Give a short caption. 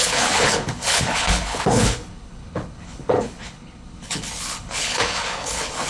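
Styrofoam (expanded polystyrene) box lid and foam packing rubbing and scraping against each other in irregular bursts as the lid is worked loose and lifted off.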